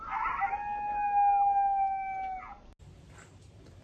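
A canine howl: one long held note, falling slightly in pitch, lasting about two seconds.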